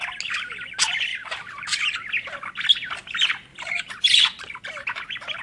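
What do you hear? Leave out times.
Several budgerigars chattering and warbling without a break, with frequent short, sharp chirps and squawks cutting through.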